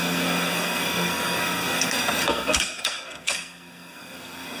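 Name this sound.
metal parts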